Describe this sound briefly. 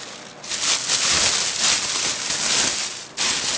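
Cardboard box and clear plastic wrapping being handled and pulled off a new gas pressure washer.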